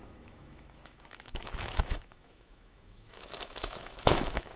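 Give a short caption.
Thin plastic packaging bag crinkling as its adhesive tape strip is peeled open and the wrap is pulled back.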